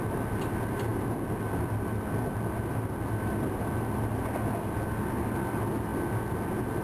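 Tokyu 5000 series electric train running steadily, heard from inside the motor car DeHa 5210: a steady rumble of wheels on rail with a low hum and a thin, steady high whine. Two light clicks about half a second in.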